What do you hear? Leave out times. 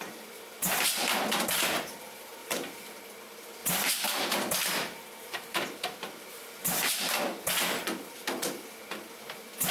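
PLUG 1800 stretcher-bar frame-assembling machine cycling automatically.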